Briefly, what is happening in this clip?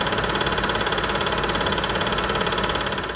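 A small machine running steadily, a continuous whirr with a fast, even flutter.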